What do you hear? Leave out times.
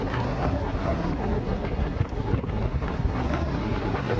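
Wind buffeting the microphone of a camera on a moving go-kart, mixed with the kart's engine running under load. The noise is loud and steady throughout.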